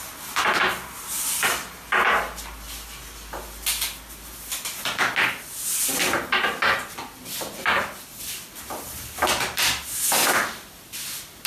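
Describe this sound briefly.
Long, thin wooden rolling pin (oklava) rolling yufka dough thin on a glass tabletop: irregular wooden knocks and clatters as the pin is set down, lifted and rolled, with rubbing and scraping between.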